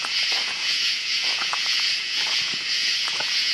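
A steady, high chorus of night insects, with faint scattered scratching and rustling close by.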